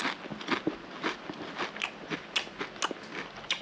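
Someone chewing garlic-flavoured potato chips: a run of short, sharp crunches at an uneven pace, about two a second.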